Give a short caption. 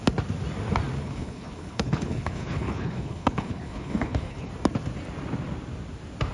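Fireworks display.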